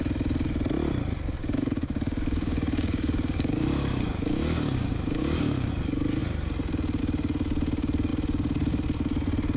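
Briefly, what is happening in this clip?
Dirt bike engine running steadily.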